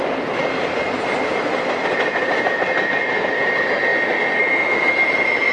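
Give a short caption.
Norfolk Southern mixed freight train's cars rolling past close by: steady rumble and clatter of steel wheels on the rails, with high thin squealing tones coming and going.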